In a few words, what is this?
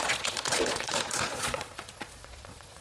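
plastic bag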